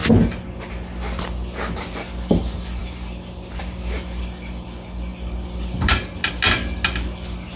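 Pomsky puppy chewing and licking the playpen bars: a few sharp clicks and knocks of teeth on the bars, the loudest about half a second in and two more close together near the end.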